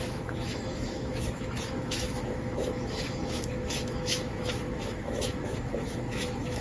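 Brownie batter being scraped out of a mixing bowl into a metal baking pan with a spatula: faint, irregular scrapes and soft squishes over a low steady hum.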